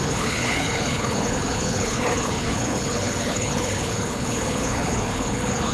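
Steady buzzing of a crowd of Western honeybees (Apis mellifera) clustered in a defensive ball around a hornet at their hive entrance.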